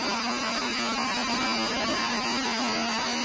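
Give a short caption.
Small electric motor blowing air: a steady whooshing hiss with a low, constant hum.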